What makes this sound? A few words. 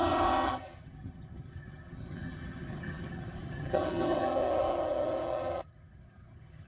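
train horn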